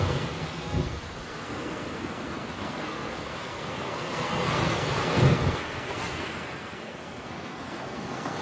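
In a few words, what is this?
ocean waves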